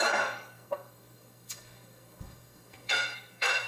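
Glass bowls knocking together and clinking as they are handled: a sharp knock at the start that rings briefly, a few light ticks, then more ringing knocks in the last second, the loudest at the very end.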